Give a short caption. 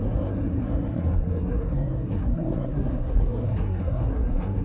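Toyota 86 GRMN's flat-four engine heard from inside the cabin while the car is driven hard, with tyre and road noise underneath. The engine pitch rises and falls.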